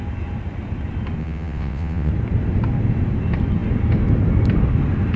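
Low rumble of a diesel-hauled freight train, slowly growing louder, with a few faint short ticks over it.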